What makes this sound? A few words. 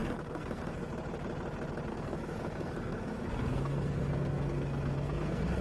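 tractor engine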